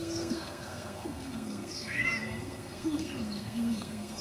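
Small birds chirping faintly in a few short, quick downward-sweeping calls, over low, soft wavering sounds.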